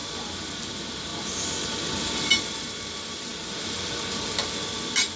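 Tomato and green onion sautéing in hot oil in a pan: a steady sizzle, with a few sharp clinks as the pan is stirred.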